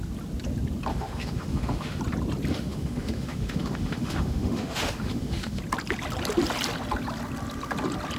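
Fishing boat moving slowly on a lake at trolling speed: a steady low rumble of water and wind against the hull, with scattered light clicks and knocks.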